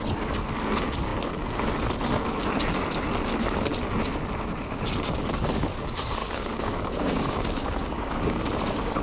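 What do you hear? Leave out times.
Mountain bike rolling along a dirt trail strewn with dry leaves: steady tyre rumble with many small crackles and clicks.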